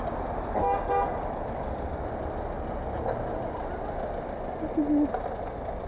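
Vehicle horn tooting twice in quick succession about half a second in, over a steady rumble of engine and street traffic. A brief, lower-pitched tone sounds about four and a half seconds in.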